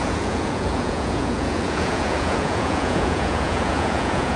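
Sea surf washing onto the shore, a steady rushing noise.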